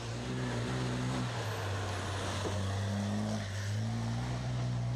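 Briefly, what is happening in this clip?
Dakar rally trucks' diesel engines running hard on a muddy course, the engine note stepping up and down as they accelerate and shift.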